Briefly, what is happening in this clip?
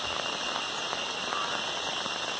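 Monsoon rain falling steadily on trees, foliage and tiled roofs, a continuous hiss of raindrops, broken by a few very short dropouts.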